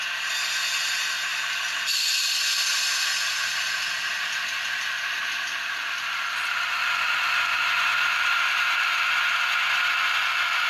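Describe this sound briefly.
Sound decoder in a model Class 28 Co-Bo locomotive playing its Crossley two-stroke diesel engine sound through the model's small speaker, thin and with little bass.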